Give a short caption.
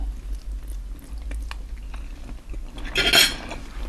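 Eating sounds: small clicks of a utensil against a food container and chewing.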